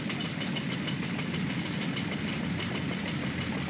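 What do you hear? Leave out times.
Chain-guided vehicle ferry's machinery running as it crosses: a steady low engine drone with rapid metallic clicking over it, slowly growing louder as the ferry approaches.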